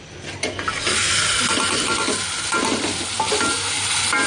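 Balinese base genep spice paste frying in hot coconut oil in a steel saucepan: it starts sizzling about a second in and keeps sizzling while a spatula stirs it, with scattered knocks and scrapes of the spatula against the pan.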